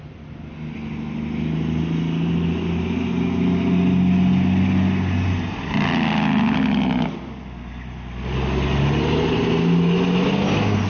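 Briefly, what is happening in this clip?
Western Star semi truck's Detroit Diesel Series 60 12.7-litre engine accelerating across the yard.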